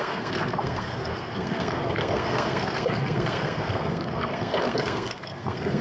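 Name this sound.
kayak paddle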